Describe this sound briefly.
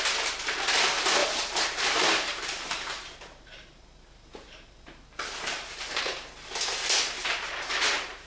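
Newspaper rustling and crackling as the pages are unfolded and turned, in two bouts of handling with a short lull between them.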